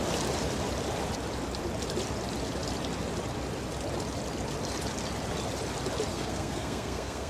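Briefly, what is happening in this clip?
Steady rushing noise of river water.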